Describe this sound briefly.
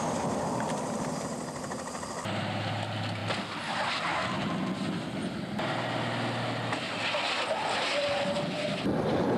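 Truck and car noise from crash-test footage, heard in several abruptly cut sections.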